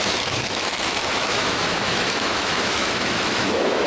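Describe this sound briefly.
Wind rushing over a helmet camera's microphone during a parachute descent under an open canopy.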